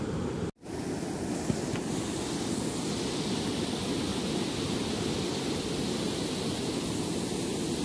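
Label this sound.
river water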